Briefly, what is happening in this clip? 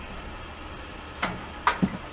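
Metal cabinet of a Hallicrafters S-40 communications receiver being handled and turned over on a workbench.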